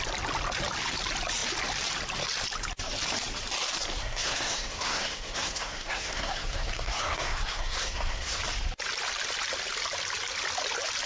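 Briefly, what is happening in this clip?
Water of a shallow rocky stream running and trickling over stones.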